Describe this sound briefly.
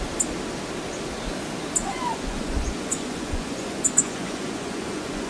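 Steady rush of a wide river flowing over riffles.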